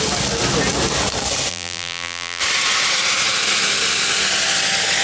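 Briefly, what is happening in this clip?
Egg masala sizzling on a large flat iron griddle while a long metal spatula chops and scrapes it, with frequent sharp clacks of the blade on the iron.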